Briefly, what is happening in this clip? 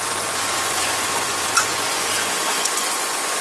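Cornflour-battered vegetable fritters deep-frying in hot oil in a steel kadhai: a steady sizzle with small crackles. A few sharp clicks of the slotted spoon against the pan come as fried pieces are lifted out.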